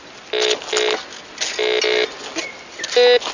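Metal detector giving short, steady-pitched beeps as its coil is swept back and forth over a buried metal target. About six beeps come mostly in pairs, and the last one, near the end, is the loudest.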